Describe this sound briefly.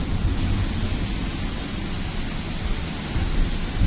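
Road and engine noise inside a moving shuttle van.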